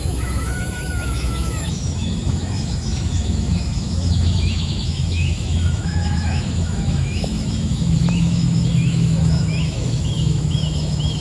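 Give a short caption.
Rural outdoor ambience: birds chirping and trilling on and off over a low steady hum.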